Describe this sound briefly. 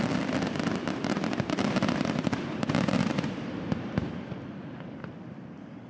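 Fireworks display at full barrage: a dense, continuous rattle of shell bursts and crackling.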